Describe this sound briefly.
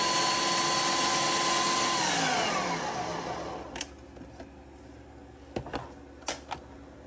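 Food processor motor chopping cooked corned beef.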